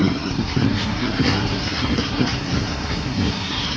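Railway coaches rolling past on the adjacent track, wheels rumbling and clattering irregularly over the rails.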